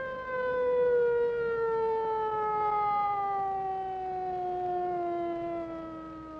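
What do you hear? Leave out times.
A siren winding down.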